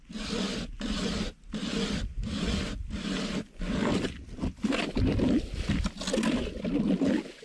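Hand ice auger boring through lake ice: a rhythmic scraping, one stroke with each turn of the crank, about one and a half strokes a second. It grows louder and rougher from about four and a half seconds in.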